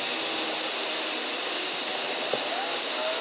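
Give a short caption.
A few faint rustles and clicks.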